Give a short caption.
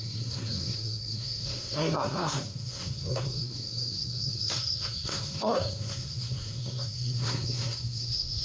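Insects chirring steadily at a high pitch in a fast pulsing trill.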